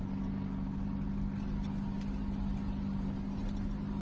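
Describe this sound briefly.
Mahindra jeep's engine running at a steady pitch while driving over a dirt track, with road and body noise.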